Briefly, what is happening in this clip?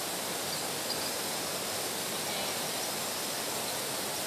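Steady rushing of flowing water.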